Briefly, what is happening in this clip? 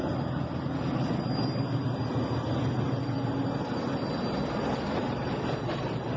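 Freight trains on the line.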